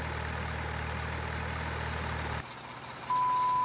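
Steady truck engine running at idle, cutting off abruptly about two and a half seconds in. Near the end a single steady, pure beep tone.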